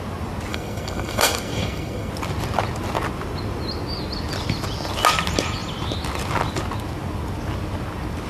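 Softball bat striking a softball twice, about four seconds apart: a sharp crack about a second in and another about four and a half seconds in, each followed by a few fainter clicks. Birds chirp faintly in the background.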